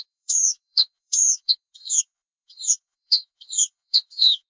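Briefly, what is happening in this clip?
Red-throated pipit singing. Its phrases mix high rapid trills, sharp downslurred notes and drawn-out buzzy notes, repeated over and over.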